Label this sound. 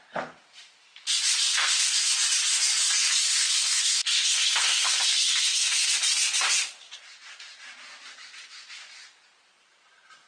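sanding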